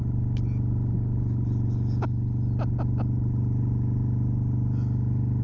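Harley-Davidson V-twin motorcycle engine running steadily while under way. A few short, sharp clicks come about two and two and a half seconds in.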